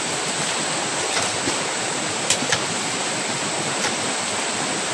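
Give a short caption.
A handful of short, sharp knocks from hand hoes biting into dirt and stones, irregularly spaced, over a steady rushing hiss.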